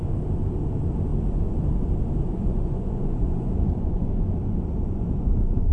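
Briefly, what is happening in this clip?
A car driving, with a steady low rumble of road and engine noise.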